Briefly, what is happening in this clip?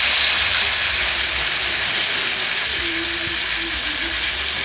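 Marinated pork slices frying in oil in a wok: a steady sizzle with scattered pops and crackles.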